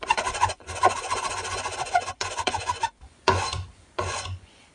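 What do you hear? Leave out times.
Wood rasp filing the curved end of an aluminium bar held in a bench vise.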